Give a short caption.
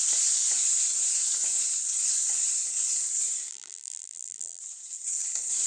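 Freshly added chopped green beans sizzling in hot oil in a kadai while a spatula stirs and scrapes them through the fried onions.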